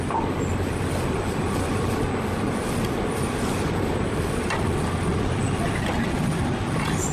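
Steady low mechanical hum of sawmill machinery with a thin high whine. In the second half, a few sharp scrapes of a steel shovel dragged across a sawn wooden slab, clearing sawdust off it.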